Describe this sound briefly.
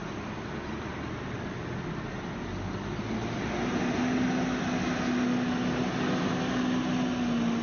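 City transit buses driving out past the microphone, their engines and tyres making a continuous rumble. Several louder swells come as individual buses pass.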